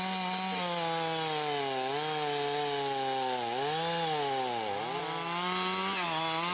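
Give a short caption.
Two-stroke chainsaw cutting into the base of a large tree trunk. Its engine pitch sags under the load and climbs back again and again, with a few deeper momentary drops as the throttle eases off.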